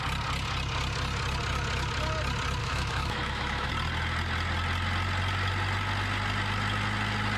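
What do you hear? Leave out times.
Perkins marine diesel running freshly started, knocking evenly at idle.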